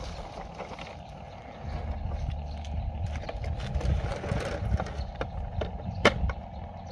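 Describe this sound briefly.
Plastic toy construction vehicles being handled and pushed over dirt: scattered small clicks and scraping.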